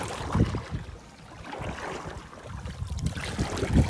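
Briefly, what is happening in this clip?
Shallow sea water sloshing and splashing in uneven swishes as someone moves through it.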